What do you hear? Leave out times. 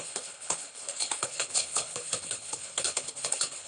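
Wire balloon whisk beating a thin batter in a stainless steel bowl.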